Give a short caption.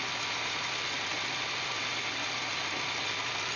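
South Bend 10-inch Heavy metal lathe running steadily under power carriage feed, its motor and drive making an even mechanical whir while the tool takes a taper-turning pass on the spinning workpiece.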